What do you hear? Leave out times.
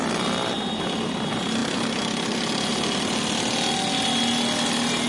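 Motorcycle and truck engines running steadily together, a loud continuous engine drone with no break.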